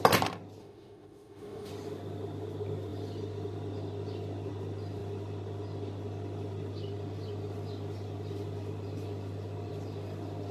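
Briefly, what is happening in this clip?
Industrial lockstitch sewing machine's motor humming steadily, with light metallic clicks as the fabric is handled at the needle.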